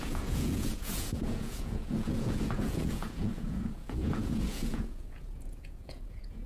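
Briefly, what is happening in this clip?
Hands rubbing and pressing over clothing during a dry massage: uneven fabric rustling and brushing, with sheet and clothing shifting on the massage table.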